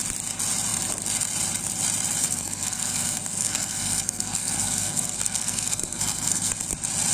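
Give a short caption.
Stick-welding arc of an E6010 electrode burning steadily through a root pass on a steel pipe joint, a continuous high-pitched crackle and hiss, over the steady running of an engine underneath.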